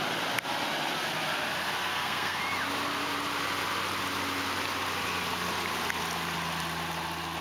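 Toyota Land Cruiser 80 Series four-wheel drive wading through a river: water splashes and rushes around the wheels over a steady low engine note. The engine note grows stronger in the second half. There is one sharp knock under half a second in.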